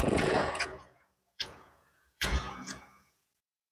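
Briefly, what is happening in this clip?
Crispy fried gourami cracking and crunching.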